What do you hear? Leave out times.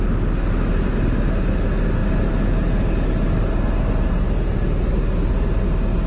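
Helicopter in flight heard from inside the cabin: a steady, loud drone of rotor and engine with a constant whine running through it.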